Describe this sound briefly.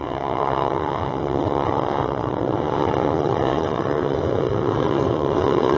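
Nine-cylinder radial engines of three Antonov An-2 biplanes running together in a low formation flypast.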